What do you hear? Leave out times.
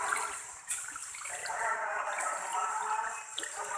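Shallow river water sloshing and trickling around wading legs and a boat hull.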